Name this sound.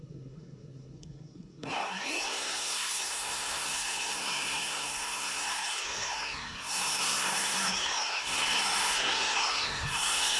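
circular saw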